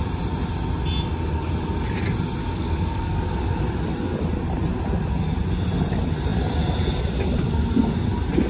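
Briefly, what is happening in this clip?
Cat 323GC hydraulic excavator working: its diesel engine runs steadily under load with hydraulic working noise, a continuous low drone.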